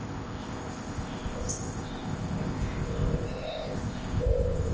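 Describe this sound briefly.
Wild birds calling.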